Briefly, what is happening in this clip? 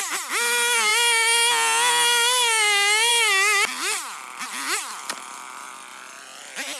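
Two-stroke gas chainsaw cutting into a tree's root ball, held at high revs in several long cuts with its pitch wavering under load and dropping back toward idle between them.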